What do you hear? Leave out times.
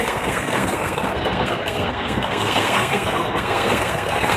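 Heavy rain falling on a car's roof and windscreen, heard from inside the cabin, over the car's running engine and tyres on a flooded road.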